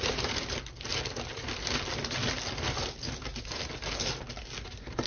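Hands rummaging through a pile of costume earrings, with irregular crinkling and rustling, likely from the small plastic bags the jewelry came in, and small clicks of metal pieces.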